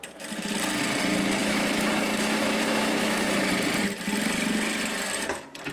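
Industrial straight-stitch sewing machine stitching a zipper seam at a steady speed: it starts about half a second in, dips briefly around four seconds, and stops near the end, followed by brief handling noise as the fabric is pulled out from under the foot.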